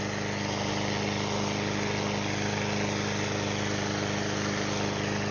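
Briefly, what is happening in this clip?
Craftsman M260 walk-behind mower's 163cc Briggs & Stratton engine running steadily at a constant speed while it is pushed across and cutting grass.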